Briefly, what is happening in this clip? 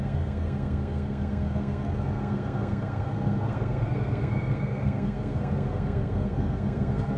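Inside the passenger cabin of a moving MAN city bus: the steady drone of its diesel engine and running gear, with a faint whine that drifts slowly up and down in pitch.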